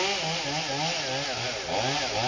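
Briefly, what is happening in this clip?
A run of sharp clicks and knocks, cut by short silent gaps.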